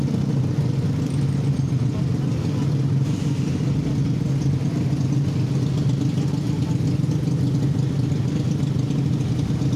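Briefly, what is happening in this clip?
Steady engine drone of slow, crowded traffic: many motorcycles moving at low speed around the vehicle carrying the microphone, its pitch holding constant throughout.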